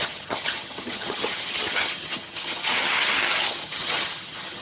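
Clear plastic packaging rustling and crinkling as it is handled, loudest for a second or so about three seconds in, with light handling clicks and taps before it.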